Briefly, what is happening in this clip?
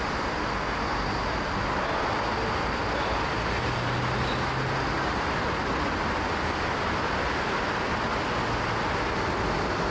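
Steady city road-traffic noise: a constant wash of many vehicles with no single event standing out.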